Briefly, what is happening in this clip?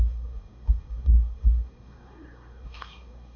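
Stylus tip tapping on an iPad Pro's glass screen.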